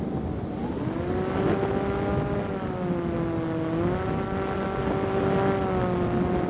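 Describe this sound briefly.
Electric RC plane's brushless outrunner motor and propeller whining on a landing approach, with wind rushing over the microphone.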